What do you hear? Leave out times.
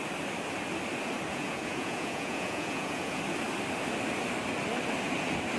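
Large waterfall in full flow, heavy water pouring down a rock face: a steady rushing noise.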